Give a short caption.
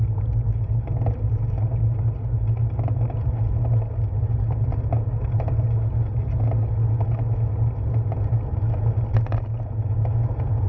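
Bicycle rolling along a paved street, heard through a handlebar-mounted GoPro.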